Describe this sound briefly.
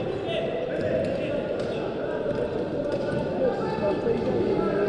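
Echoing sports-hall sound of a wheelchair basketball game.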